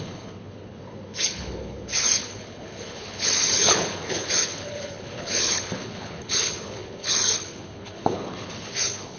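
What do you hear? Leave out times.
Aerosol spray paint can hissing in short bursts: a run of quick, short sprays.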